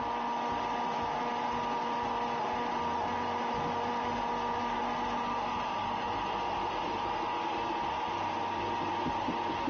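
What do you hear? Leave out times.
Electric blender motor running steadily at full speed, blending an iced drink in its jar, with a steady whine over a whirring rush.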